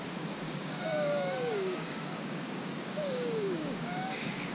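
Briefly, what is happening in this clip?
Sled dogs whining in harness, a string of high whines, each sliding down in pitch, about six of them: the dogs are restless and eager to run while the team is held stopped.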